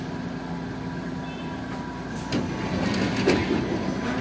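Tokyu 8500 series electric train motor car with Hitachi traction motors, heard running from inside the car: a steady running noise with faint even tones. About two and a half seconds in it turns louder and rougher, with a short run of wheel-on-rail knocks.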